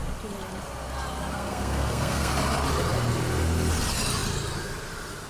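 A motor vehicle passing by, its engine and road noise swelling to a peak about two and a half seconds in and then fading away.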